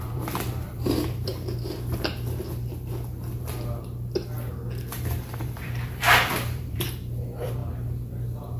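A person chewing crunchy chips: irregular crisp crunches, with one louder crunch about six and a half seconds in, over a steady low hum.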